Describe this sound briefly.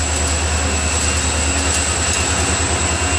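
Diesel locomotive horn sounding the grade-crossing signal: two long blasts, a short one and a final long one, as the EMD SD40-led freight train approaches the crossing. After the horn a steady low rumble of the locomotives builds and holds as the lead unit reaches the crossing.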